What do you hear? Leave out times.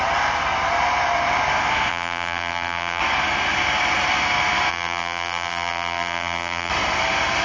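Classic Range Rover's V8 engine running steadily under load as the 4x4 climbs through snow and mud, its note wavering slightly in pitch.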